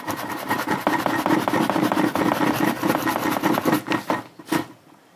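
Tissue rubbed back and forth over oil pastel on paper, blending the colours: a quick run of dry, scratchy rubbing strokes that dies away about three and a half to four and a half seconds in.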